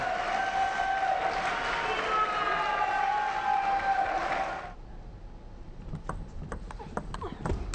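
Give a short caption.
Table tennis rallies: the plastic ball clicking off bats and table in quick exchanges.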